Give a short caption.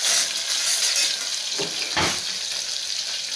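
Sliced red onions frying in hot oil in an aluminium pressure cooker.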